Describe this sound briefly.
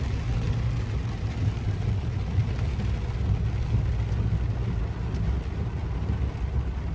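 Heavy rain on a car's roof and windshield, heard from inside the cabin, over the steady low drone of the engine and tyres on the wet road.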